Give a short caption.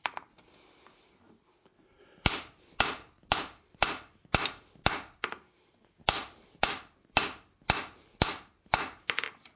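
Hand hammer striking a glowing steel hammer head on the anvil, smoothing its peen.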